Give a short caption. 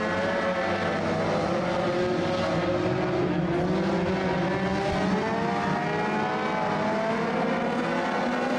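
Several four-cylinder compact dirt-track race cars running laps together, their engines revving up and down in overlapping pitches.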